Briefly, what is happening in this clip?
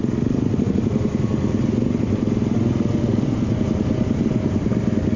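Honda RS150R's single-cylinder four-stroke engine running steadily under way, a fast, even firing beat with no revving.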